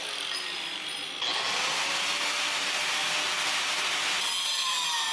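Angle grinder with a thin cutoff wheel cutting half-inch mild steel round bar. It starts up sharply about one and a half seconds in with a rising whine, runs with a loud hiss, and about four and a half seconds in bites into the bar, its whine dropping in pitch under load.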